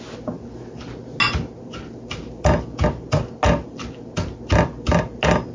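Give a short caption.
Pestle pounding in a small mortar: a few scattered knocks.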